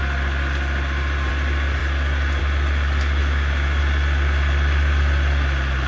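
Off-road 4x4's engine running steadily at low revs, swelling a little about four to five seconds in and easing off again near the end.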